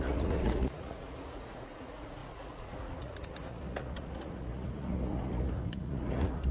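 Mountain bike rolling downhill: tyre rumble and wind on the mic, loud at first and dropping to a quieter rolling noise about half a second in as the bike crosses onto a steel-grate bridge, with scattered sharp clicks and rattles from the bike.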